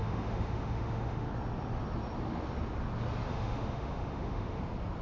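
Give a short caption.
Riding a Suzuki Address 125 scooter through city traffic.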